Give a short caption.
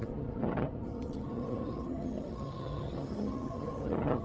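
Caterpillar 930M wheel loader's diesel engine running steadily under load while pushing snow.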